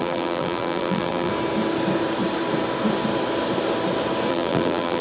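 HEPA vacuum running steadily, with a loud even hiss and motor hum, its hose held against the drywall cut to suck in the dust while cutting.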